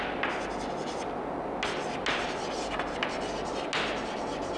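Chalk writing on a blackboard: faint scratching of the chalk with several sharp taps as it strikes the board to start strokes.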